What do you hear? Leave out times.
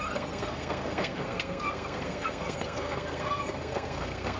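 Tractor engine running steadily under load, pulling a plough through the soil.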